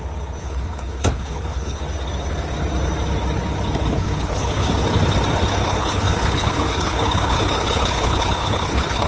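Mack MP8 inline-six diesel truck engine idling with a steady low rumble that grows louder over the first half. There is a single sharp click about a second in.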